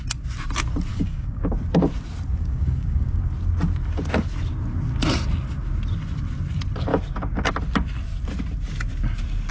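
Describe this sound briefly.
Hammer tapping a steel chisel-type tool set at an angle against a rusted screw head.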